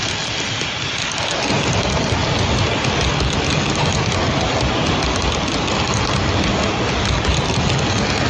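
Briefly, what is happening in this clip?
N scale model train running around sectional track: a steady light rattle with many small clicks as the wheels pass over the rail joints.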